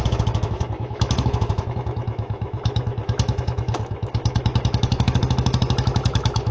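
Motorcycle engine running, with rapid, even exhaust pulses over a steady low drone; it cuts off suddenly near the end.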